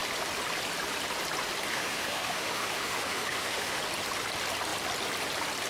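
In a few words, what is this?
creek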